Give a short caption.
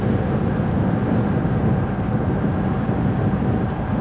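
Steady road noise of a car being driven.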